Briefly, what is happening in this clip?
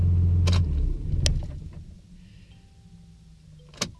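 1997 Dodge Ram's 5.9 Cummins 12-valve diesel idling just under 1,000 rpm, heard from inside the cab.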